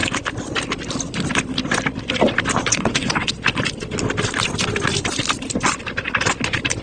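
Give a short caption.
Close-miked eating sounds: wet chewing, lip smacking and squelching of curry-soaked rice and chicken eaten by hand, in a dense run of small clicks and crackles.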